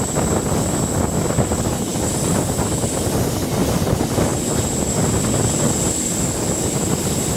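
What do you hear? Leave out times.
Loco-hauled sleeper train in motion.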